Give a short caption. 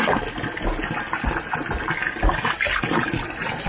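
Spring water pouring steadily from a pipe and splashing onto rocks.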